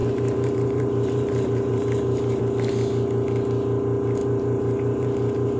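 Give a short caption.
Nuova Simonelli Aurelia Wave espresso machine pulling shots.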